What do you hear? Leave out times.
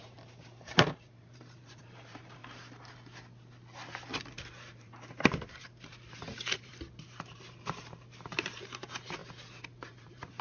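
Plastic supplement bottles and a cardboard shipping box being handled: several sharp knocks as a bottle bumps against and is set into the cardboard dividers.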